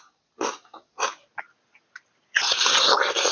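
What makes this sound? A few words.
apple eating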